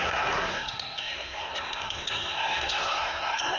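Live basketball game sound on a hardwood court: a ball being dribbled, with short sharp clicks and squeaks over a steady murmur of crowd voices.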